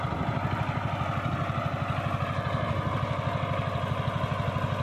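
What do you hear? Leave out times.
Two-wheel power tiller's single-cylinder diesel engine running steadily while the machine is bogged in deep mud.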